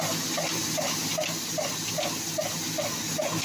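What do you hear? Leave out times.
Large old single-cylinder horizontal diesel engine with a heavy flywheel running steadily.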